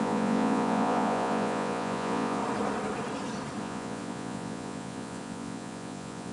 Wiesbaden, Dotzheimer Str. - 2. HH
Wiesbaden, Germany